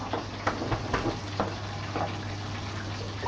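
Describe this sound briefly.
Light clicks and taps, about eight scattered irregularly, as an olive oil bottle is handled and its cap twisted off, over a steady low hum.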